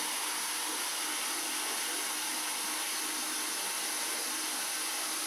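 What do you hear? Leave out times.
Hand-held hair dryer running steadily as it blows on a person's hair.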